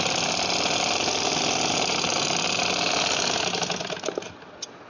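Singer sewing machine stitching a side seam through cotton fabric at a steady, fast pace. It slows and stops about three and a half seconds in, followed by a few light clicks.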